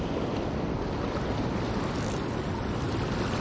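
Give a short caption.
Small waves of surf washing in and breaking over rocks at the water's edge.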